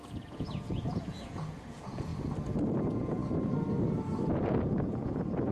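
Horse cantering on an arena's sand footing, its hoofbeats getting louder from about one and a half seconds in as it comes close.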